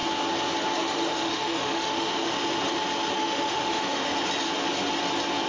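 Flat die wood pellet mill running: a steady, loud mechanical noise with a constant whine, unchanging throughout.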